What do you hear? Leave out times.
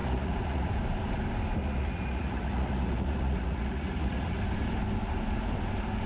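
Motorcycle riding along a highway: steady engine, road and wind noise from a bike-mounted camera.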